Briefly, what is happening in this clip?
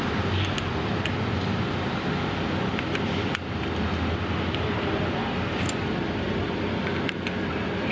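A steady engine hum from a nearby running motor vehicle, with a few light clicks.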